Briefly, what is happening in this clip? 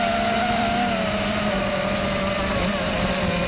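A mini quadcopter's four RCX 1806 brushless motors spinning 5040 three-blade props in flight, heard from the onboard camera. It is a steady buzzing drone whose pitch wavers up and down with the throttle, dipping briefly a few times.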